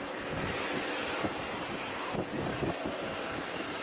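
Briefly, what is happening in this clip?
Jet engines of a taxiing Boeing 737 airliner running with a steady rushing noise.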